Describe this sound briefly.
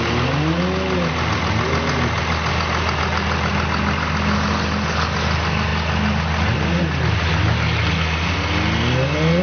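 Cummins 6BT inline-six turbo diesel idling steadily in an open-engined rat rod pickup. A wavering pitched sound rises and falls over the engine note several times.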